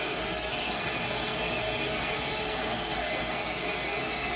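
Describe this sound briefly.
Vintage Armstrong Air furnace running: a steady whir of its blower and inducer motor, with a few faint high whines held at one pitch.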